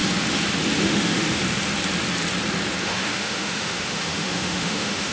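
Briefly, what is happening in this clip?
Heavy rain pouring onto a city street in a thunderstorm, a steady hiss with rolls of thunder.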